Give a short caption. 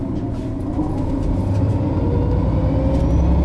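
MAN Lion's City NÜ 273 city bus's diesel engine and Voith automatic gearbox running under way.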